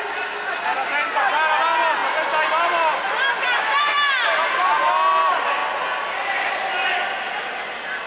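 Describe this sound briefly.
Raised voices calling out in an arena hall, higher-pitched than the commentary, coming and going over a steady background of hall noise.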